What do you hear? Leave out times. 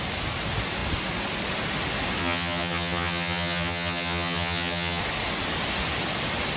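Heavy rainstorm downpour: a steady, even rush of rain with no breaks.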